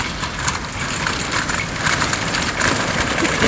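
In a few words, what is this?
propeller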